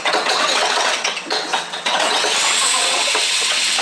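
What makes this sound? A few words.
power tool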